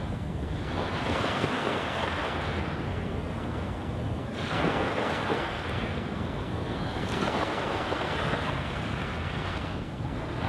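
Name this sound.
water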